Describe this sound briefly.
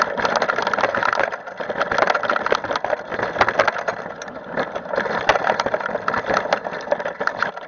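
Mountain bike rolling fast over a bumpy dirt forest trail: a continuous rattling rush of tyres, chain and frame that swells and dips with the terrain.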